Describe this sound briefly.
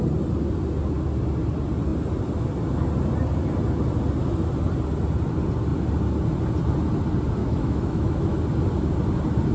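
Steady low drone of cabin noise inside an Airbus A319.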